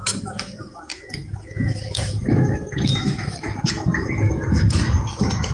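Cattle eating feed at a trough: scattered crunching clicks, the sharpest about one and a half seconds in, with low irregular knocks through the second half.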